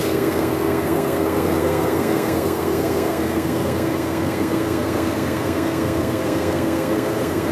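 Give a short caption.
Concrete mixer truck running steadily with a hum while it discharges concrete down its chute.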